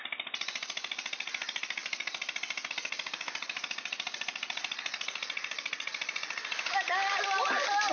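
A fast, even rattle of rapid pulses that holds steady, with voices breaking in about seven seconds in.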